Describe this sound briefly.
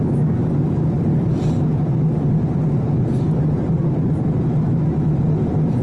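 Steady cabin noise of a Boeing 787-8 airliner in cruise: an unbroken rush of air with a constant low hum.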